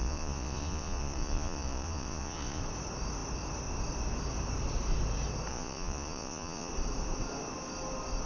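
Crickets chirping in a steady high trill over a low, even rumble of background noise.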